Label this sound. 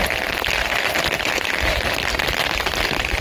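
rain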